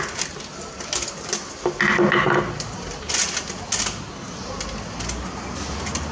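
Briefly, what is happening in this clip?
Knife chopping through grilled pork ribs and striking a wooden cutting board: a few sharp knocks.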